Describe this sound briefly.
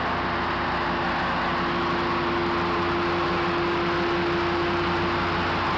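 Diesel engines of Brookville BL20GH locomotives running loud and steady as they roll slowly past close by.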